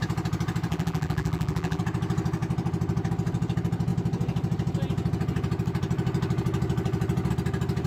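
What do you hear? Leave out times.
A small boat's engine running steadily at cruising speed, a constant low drone with water rushing and splashing along the hull.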